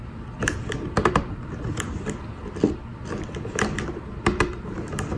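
3D-printed plastic parts of a desktop arbor press clicking and knocking, a dozen or so irregular sharp clicks, as the plastic handle is worked into the crank hub by hand.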